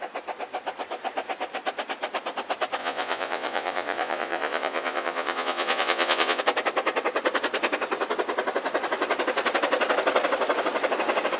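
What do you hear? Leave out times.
Narrow-gauge steam locomotive hauling a goods train.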